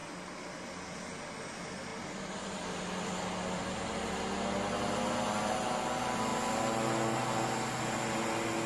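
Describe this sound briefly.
Twin turboprop engines of a small high-wing airliner running as it taxis and turns on the apron.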